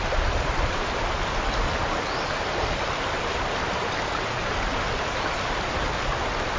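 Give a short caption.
Steady rushing of a stream.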